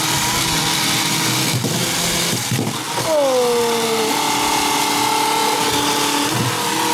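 Small electric motors of two Bandai Break Go! Ga! toy battle robots whirring as they fight in a plastic arena, with sharp plastic clacks as they collide. About three seconds in, the motor whine drops in pitch as the robots lock together and push against each other, then holds steady.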